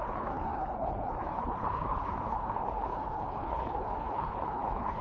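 Strong wind blowing through a snowy forest: a steady rushing noise with a low rumble, and a hollow whooshing tone that rises and falls slightly in pitch as the gusts swell and ease.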